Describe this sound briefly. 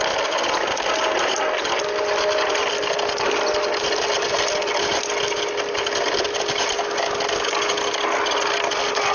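Drawknife scraping and peeling bark off the live edge of a walnut slab in repeated strokes.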